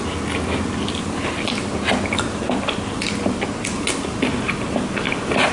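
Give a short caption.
A person chewing a mouthful of bean and meat burrito close to the microphone.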